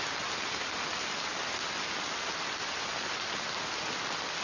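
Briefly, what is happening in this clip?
Steady rain sound: an even hiss, strongest in the upper range, with a few faint drop ticks scattered through it.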